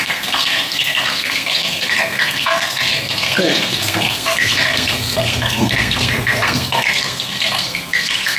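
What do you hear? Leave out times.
Boondi (drops of gram-flour batter) frying in hot oil in a karahi: a steady, dense sizzle and crackle, with occasional knocks and scrapes of a metal skimmer against the pan.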